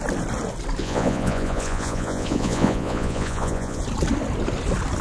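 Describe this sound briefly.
An offshore kayak being paddled across a lake: water splashing and washing along the hull, with wind buffeting the microphone.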